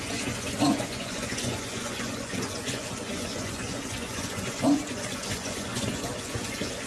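Water running steadily into a bathtub. Two short pitched sounds cut through it, about half a second in and again about four and a half seconds in.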